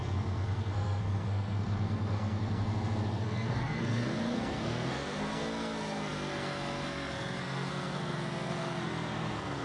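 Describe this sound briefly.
Loud V8 engines of a cammed Silverado pickup and a Charger R/T running hard in a street race, revving up and down in repeated pulls that rise and fall in pitch.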